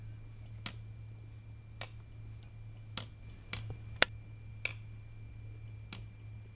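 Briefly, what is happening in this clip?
Weight-driven wooden escapement ticking.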